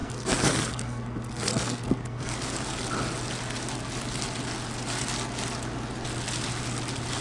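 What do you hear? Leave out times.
Steady low machine hum under a constant rustling, crinkling noise as plastic-gloved hands scatter toppings and shredded cheese onto a pizza.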